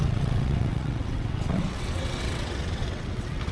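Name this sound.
motorcycle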